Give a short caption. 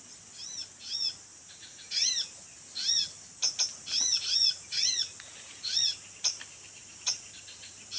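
Small birds chirping.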